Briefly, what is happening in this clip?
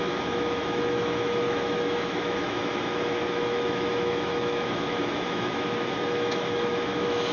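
British Rail Class 92 electric locomotive with its auxiliary machinery running: a steady whirring hum carrying one strong even tone.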